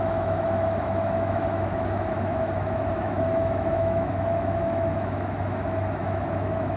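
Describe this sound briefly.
Steady, continuous drone of a large inland cargo ship's diesel engines, with a constant whine above the low hum, as the ship turns under power.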